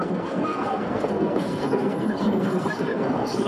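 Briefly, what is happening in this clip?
Narrow-gauge train heard from an open passenger coach: wheel flanges squeal in a high, steady tone as the train rounds a curve, with brief breaks, over the continuous rumble and clatter of the wheels on the track.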